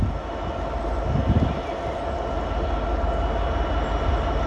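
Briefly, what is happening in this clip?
EWS class 66 diesel-electric locomotive's two-stroke V12 engine running as the locomotive sets off with its train, a steady whine over a low rumble, with a few short low thumps.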